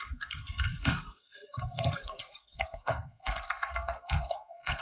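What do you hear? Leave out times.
Typing on a computer keyboard: irregular runs of key clicks, with a few louder strikes.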